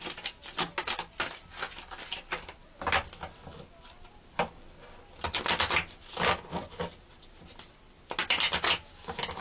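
A deck of oracle cards being shuffled by hand: soft card slides and flicks throughout, with two quick, dense flurries of riffling cards about five and a half and eight and a half seconds in.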